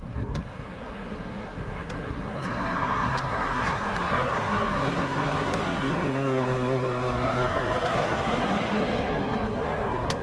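A car passing on the road: engine hum and tyre rush build over the first few seconds, are loudest around the middle, and ease off slightly near the end.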